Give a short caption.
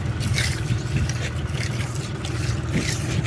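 Tractor engine running steadily to drive a transit concrete mixer's drum.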